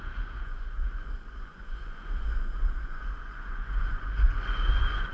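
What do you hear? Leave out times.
Wind rushing over a GoPro's microphone during a fast run down a ski slope: a continuous low rumble with hiss, swelling in louder gusts a few times, mixed with the scrape of snow under the rider.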